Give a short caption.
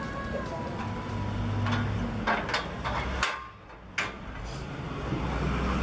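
Scattered knocks and clanks, about seven in all, from the metal scaffolding as it is gripped and climbed, over a low steady rumble.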